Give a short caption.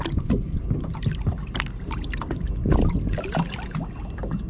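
Water splashing and sloshing in irregular bursts as a large mulloway is held by the jaw in the water at the side of a boat and moved back and forth to revive it, over a steady low rumble of wind on the microphone.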